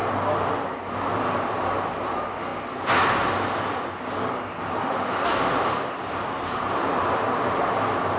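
Featherweight combat robots' motors running with a steady mechanical whir, and one loud hit about two and a half seconds in.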